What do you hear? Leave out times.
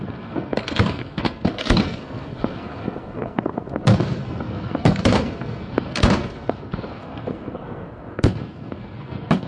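Aerial fireworks bursting in a continuous barrage.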